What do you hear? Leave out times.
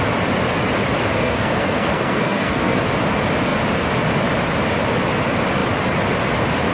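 Waterfall plunging over rock ledges into a pool: a steady, unbroken rush of falling water.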